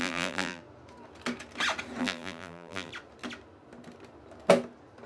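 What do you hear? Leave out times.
Hard plastic clicks, knocks and rattles as the housing parts of an Epson ink tank printer are handled and fitted back together.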